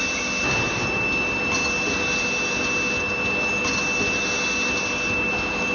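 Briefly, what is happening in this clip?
Automatic bag-grabbing and labeling machine running: a steady high-pitched whine over a lower hum.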